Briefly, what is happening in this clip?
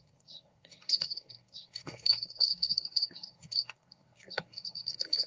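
Crickets chirping in a continuous high, pulsing trill, with irregular close scuffs and sharp clicks over it.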